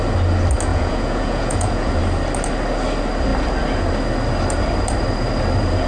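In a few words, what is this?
computer mouse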